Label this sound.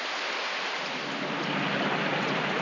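river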